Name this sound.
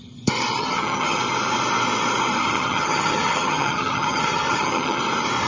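gas torch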